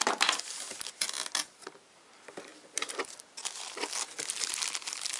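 Clear plastic bag crinkling as a Milwaukee M18 lithium battery sealed inside it is picked up and handled, in irregular crackles.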